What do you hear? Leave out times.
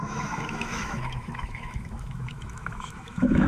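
Scuba diver breathing underwater through a regulator.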